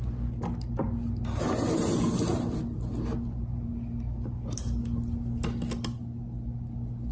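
Baked polymer clay pieces and a paper sheet slid across a wooden tabletop as the work surface is cleared. A soft rubbing lasts about a second and a half, starting one and a half seconds in, with a few light clicks, over a steady low hum.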